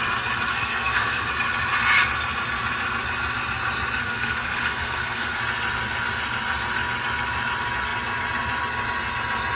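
Model railroad freight cars rolling past on the track: a steady rolling clatter of small metal wheels on rails, with one brief louder click about one and a half seconds in.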